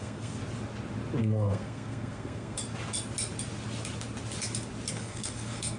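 A single short, low vocal sound about one and a half seconds in, rising then falling in pitch. It is followed by a scatter of faint light clicks and rustles.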